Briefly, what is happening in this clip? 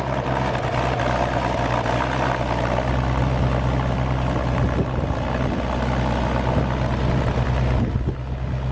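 Oliver 1600 tractor's Waukesha six-cylinder gas engine running at a steady idle.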